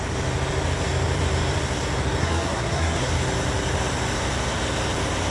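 Steady low mechanical rumble with a faint steady hum, which stops abruptly near the end. Just before it stops there is a short pitched sound that rises and falls, like a hummed "mm".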